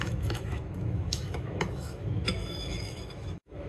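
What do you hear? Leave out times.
Metal spoon stirring melted chocolate in a glass bowl, scraping and clicking against the glass.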